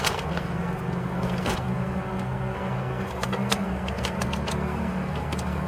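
Steady low hum of a car's engine idling, heard from inside the cabin, with a few light clicks scattered through it.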